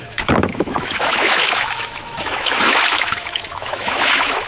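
Water sloshing and splashing around a person's legs as they wade through floodwater, a sharp splash about half a second in, then three more swishes roughly a second apart with each stride.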